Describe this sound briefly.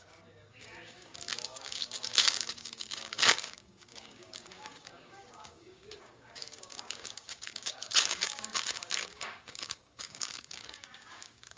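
Foil trading-card pack wrappers being torn open and crinkled, in irregular bursts of crackling and rustling.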